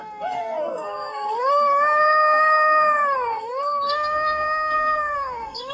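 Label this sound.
animal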